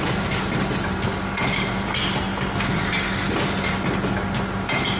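Cutting-film coffee capsule filling and sealing machine running: a steady hum under continual sharp clicks, with a stronger pair of clacks about half a second apart coming round about every three seconds as the machine works through its cycle.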